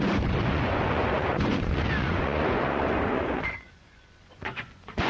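Artillery fire: a continuous heavy rumble of gunfire for about four seconds, then a short lull broken by a couple of sharp cracks, then another loud blast just before the end.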